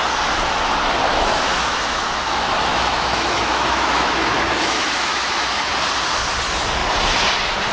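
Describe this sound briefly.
Steady rushing of a flood-swollen river running high and fast.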